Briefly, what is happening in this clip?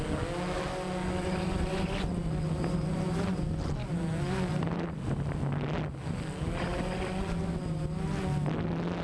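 Multirotor drone's motors and propellers running, heard from its onboard camera: a steady whine in several tones whose pitch wavers up and down as the craft manoeuvres, with some wind noise.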